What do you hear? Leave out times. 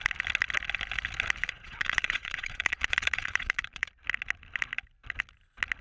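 Onboard sound of a Traxxas RC car driving through snow: a rushing noise of motor, drivetrain and tyres churning snow.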